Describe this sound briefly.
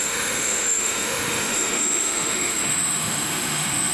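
Small homemade model turbojet engine running steadily on a test stand: a steady jet rush with a high-pitched turbine whine that drifts slightly up in pitch and back down.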